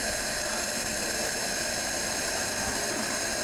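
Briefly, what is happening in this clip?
Peppers frying in oil in a pan on a gas stove: a steady sizzling hiss.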